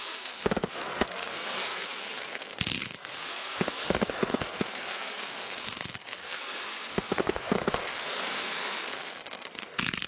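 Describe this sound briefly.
Fireworks going off.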